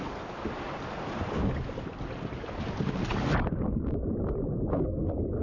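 Whitewater rushing loudly past a camera mounted on a kayak running a river rapid. A little over halfway through, the sound suddenly turns dull and muffled as the kayak capsizes and the camera goes underwater, leaving churning water and bubbling.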